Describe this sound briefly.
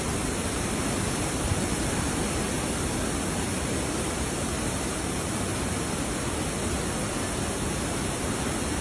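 Steady rush of water pouring through the open spillway gates of a dam and churning in the channel below, an even, unbroken noise.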